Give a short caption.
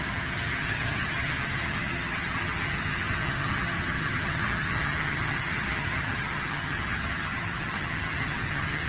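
Truck engines running with a steady low rumble under the even hiss of a truck-mounted sprayer throwing mist over a wet street.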